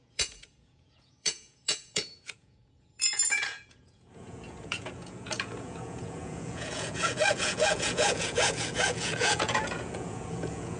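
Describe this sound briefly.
Hand hacksaw cutting through a thin bamboo pole with quick back-and-forth strokes that come in spells. It is preceded by a series of sharp taps on the bamboo.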